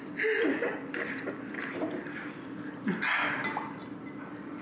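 Light clinks of a drinking glass and tableware, with a couple of short, wordless vocal noises.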